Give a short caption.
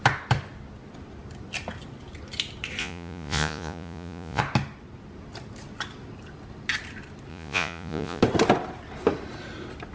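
Kitchen food-prep handling sounds: a plastic bag of baking mix rustling as it is emptied into a ceramic bowl, eggs tapped and cracked against the bowl, and scattered clicks and knocks of things set down on the counter.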